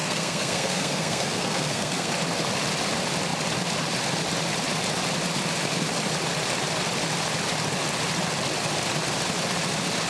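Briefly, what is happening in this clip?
Water rushing down a large central drain as a pool empties.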